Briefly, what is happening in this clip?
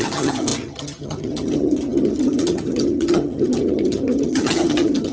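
A flock of racing pigeons cooing continuously, many low warbling coos overlapping, with scattered short clicks and knocks. The sound is heard inside a small wooden loft.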